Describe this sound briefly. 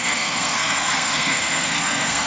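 Turbine engine and rotor of a radio-controlled Mi-24D Hind scale model helicopter in flight, a steady high-pitched turbine whine over rotor noise.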